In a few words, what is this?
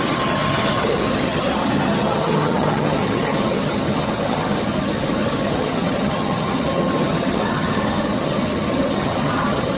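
hiss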